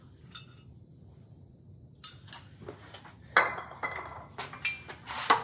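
Sharp metallic clinks and clanks of hand tools and engine parts being handled, starting about two seconds in and coming at irregular intervals.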